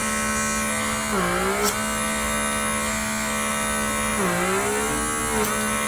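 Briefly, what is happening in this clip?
Handheld blackhead vacuum's small electric suction motor running with a steady whirring hum.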